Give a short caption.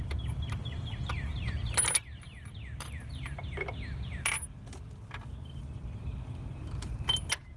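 Half-inch-drive ratchet clicking in several quick runs as it turns a 1-1/16 inch deep socket, loosening the oil pressure sensor on a Toyota 1MZ-FE V6. A steady low rumble sits underneath.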